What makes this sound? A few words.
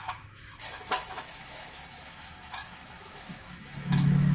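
metal clatter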